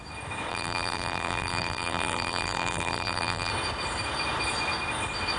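Night insect chorus in tropical mountain forest: several steady, high-pitched trills held over a constant hiss.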